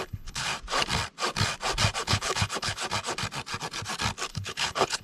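Gerber folding hand saw cutting into a dry wooden branch with quick, even back-and-forth strokes, the teeth rasping through the wood; the sawing stops just before the end.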